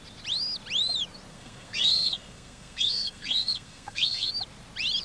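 Coot chicks peeping: a dozen or so thin, high calls, each rising and then falling in pitch, often in quick pairs, with short pauses between them.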